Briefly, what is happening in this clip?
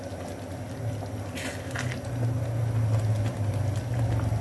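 Thick tomato meat sauce simmering in a frying pan while being stirred with a spatula: wet bubbling and squelching with scattered short clicks of the spatula against the pan, over a steady low hum.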